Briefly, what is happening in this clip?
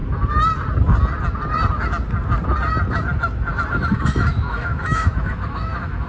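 A flock of Canada geese honking loudly and continuously, many short calls overlapping one another.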